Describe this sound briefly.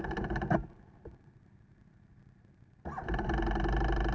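KTM 1190 RC8 R's V-twin engine running at a standstill, the engine that has just broken down on the ride.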